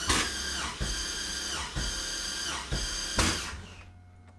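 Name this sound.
engine cranking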